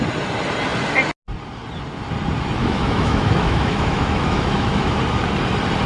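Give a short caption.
Steady rumble of idling vehicle engines with outdoor traffic noise.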